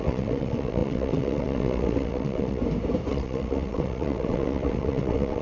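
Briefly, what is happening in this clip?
Indian Railways ICF passenger coach running along the track, heard from on board: a steady rumble of wheels on rails with occasional sharp clicks.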